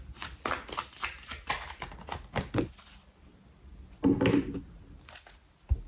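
A deck of tarot cards being shuffled by hand: a quick run of soft card clicks for about three seconds, then a single louder thump about four seconds in.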